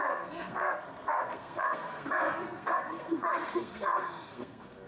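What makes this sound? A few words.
dog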